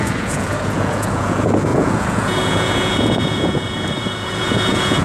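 Traffic heard from inside a moving vehicle: a steady engine and road rumble. A high, steady tone is held for nearly three seconds from about halfway through.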